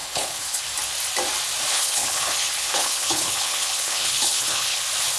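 Sliced mushrooms, capsicum and green peas sizzling in oil in a kadai while being stirred with a metal spatula, which scrapes and knocks against the pan a few times in the first half.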